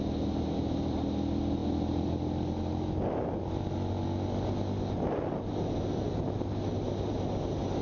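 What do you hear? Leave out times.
Honda Shadow V-twin motorcycle engine running under way, heard from the rider's seat.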